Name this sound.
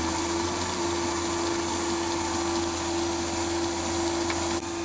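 lathe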